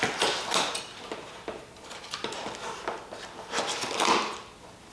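Handling noise: light clicks, taps and rustles as an item is handled, with one louder rustle about four seconds in.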